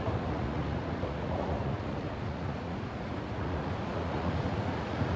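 Steady rushing noise of rain falling on floodwater, even and unbroken.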